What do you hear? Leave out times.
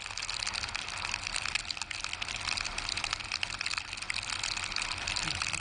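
Steady rush of wind and road noise on a motorcycle travelling along a wet road, with the engine's low rumble underneath.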